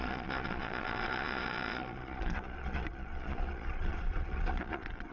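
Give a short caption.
Axial SCX10 Deadbolt RC crawler driving, its electric motor and drivetrain gears whining steadily over tyre and chassis noise, recorded on board.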